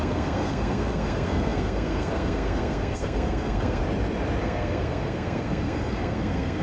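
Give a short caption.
Autorack freight cars rolling past on jointed track: a steady rumble of wheels on rail, with a few sharp metallic clicks scattered through.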